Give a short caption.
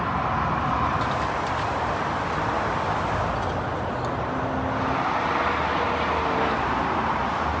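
Loud, steady motor-vehicle noise with a low hum underneath.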